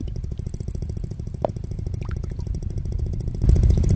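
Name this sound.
rumble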